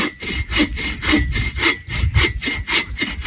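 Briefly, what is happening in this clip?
Firewood being cut by hand. There is one sharp knock.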